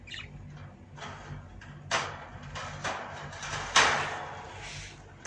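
Several short rustling, scraping noises, the loudest about three and a half seconds in, around a wire budgie cage, with a brief budgie chirp near the start.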